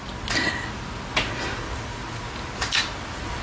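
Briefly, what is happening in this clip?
Kisses smacked onto a cat's head: short, sharp lip smacks.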